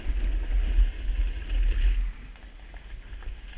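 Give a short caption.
Wind buffeting an action camera's microphone as it moves down a ski slope, with the hiss and scrape of a snowboard sliding over snow.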